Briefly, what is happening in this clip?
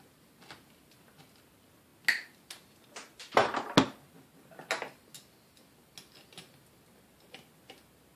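Irregular clicks and metallic clinks of needle-nose pliers working on the wire connections inside a vintage Sunbeam Mixmaster's metal motor housing.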